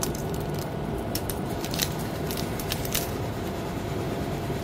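A few faint, light clicks and crinkles over a low steady background, from ingredient containers being handled over a sheet of aluminium foil.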